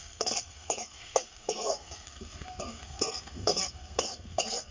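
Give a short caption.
Sliced onions sizzling in hot oil in an iron kadai, stirred with a wooden spatula that scrapes and knocks against the pan in quick, irregular strokes.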